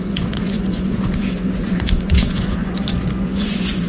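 Small scattered clicks and rustles of wires and a plastic connector being handled and pushed into a lithium battery's BMS board, with a sharper click near the end. The BMS takes the connection without popping. A steady low hum sits underneath.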